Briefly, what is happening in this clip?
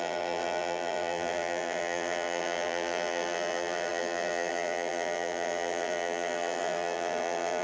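Wedico Cat 966 RC model wheel loader running: a steady engine-like drone mixed with the whine of its electric drive and hydraulic pump, holding level throughout.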